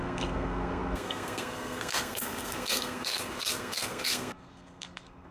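A hand-held spice grinder being twisted over a dish: a run of about eight crunchy grinding strokes over roughly three seconds, then it stops. Before that, a steady low hum cuts off about a second in.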